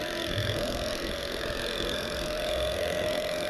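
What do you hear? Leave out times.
Handheld electric dog-grooming clipper running with a steady hum as its blade shaves through a long, matted coat.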